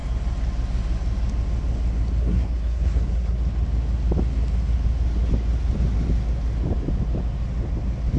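Steady low rumble of a ship's engine at sea, with wind blowing across the microphone.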